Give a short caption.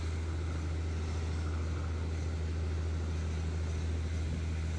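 Diesel passenger train running slowly, a loud steady low engine hum heard through an open coach window.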